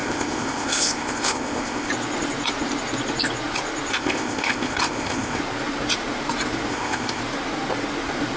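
Eating sounds: wooden chopsticks scraping and tapping in a paper takeout box of pad thai, together with chewing, heard as a scatter of small sharp clicks and scratches, busiest in the middle.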